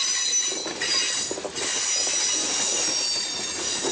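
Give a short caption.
Amtrak passenger train's cars rolling past at close range: the wheels and rails give a continuous rumble under a high-pitched steady squeal from the wheels.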